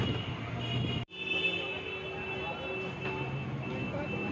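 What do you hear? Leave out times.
Busy street traffic with many short vehicle horn toots sounding again and again over a steady rumble of engines.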